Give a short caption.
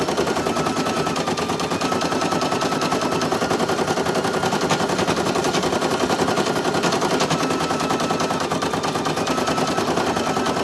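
Brother PE800 single-needle embroidery machine stitching fast: a rapid, steady needle clatter with a faint motor whine that steps slightly up and down in pitch as the hoop moves.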